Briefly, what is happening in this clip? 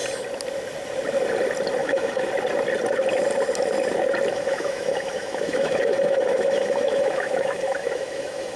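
A scuba diver's breathing through a regulator, heard underwater.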